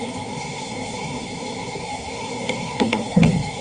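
Steady low hum of room tone, then from near the end a few sharp plastic clicks and knocks as the lid on the top of a water-filled plastic tube is handled, the loudest knock about three and a half seconds in.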